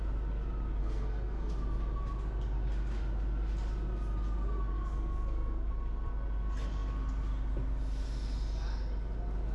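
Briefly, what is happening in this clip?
Rome metro train running through a tunnel, heard from inside the car: a steady rumble with frequent clicks of the wheels and a whine that slowly falls in pitch.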